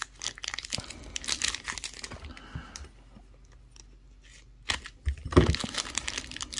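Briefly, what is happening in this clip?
Plastic wrapping on a coin tube crinkling and tearing as it is peeled off by hand, with small handling clicks.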